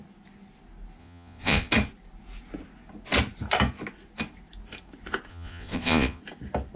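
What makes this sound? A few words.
hand tools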